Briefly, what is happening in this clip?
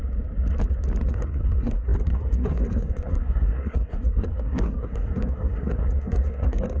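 Mountain bike riding down a rough forest dirt trail, heard from the rider's own camera: a heavy wind rumble on the microphone with frequent sharp clicks and rattles from the bike over the bumps.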